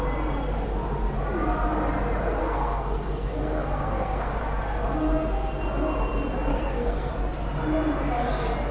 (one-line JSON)
{"title": "thanjavur speeches - tamil nadu, india", "description": "recorded in my hotel room - there were numerous political campaigns going on simultaneously in the town - the sound scape was fantastic!\nrecorded november 2007", "latitude": "10.79", "longitude": "79.14", "altitude": "56", "timezone": "Europe/Berlin"}